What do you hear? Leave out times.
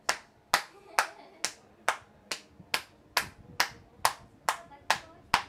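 Praying-hands percussion massage.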